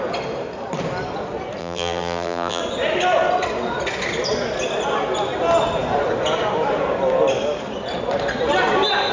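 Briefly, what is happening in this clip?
Futsal game sounds on a wooden indoor court: repeated ball kicks and bounces and short high shoe squeaks, over indistinct shouts from players and the crowd, carrying in the large hall.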